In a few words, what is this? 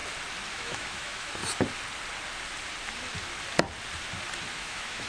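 griddle frying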